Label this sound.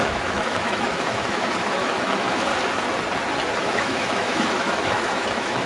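floodwater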